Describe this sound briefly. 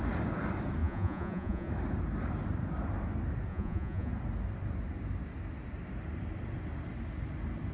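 Boeing 767-300ER's twin Rolls-Royce RB211 turbofans at takeoff power as the airliner climbs out.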